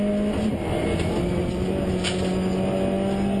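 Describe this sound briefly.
Subaru Impreza STI rally car's turbocharged flat-four engine heard from inside the cabin under hard acceleration, the revs climbing and dropping back at each gear change.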